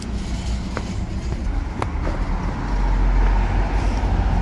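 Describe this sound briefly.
Street traffic: a car drives past close by.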